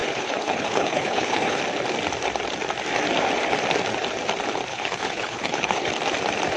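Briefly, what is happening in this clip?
Rain falling on a clear plastic sheet: a dense, rapid ticking of drops over a steady hiss, with small waves breaking on a pebble beach.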